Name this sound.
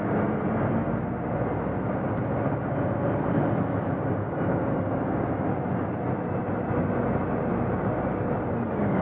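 truck engine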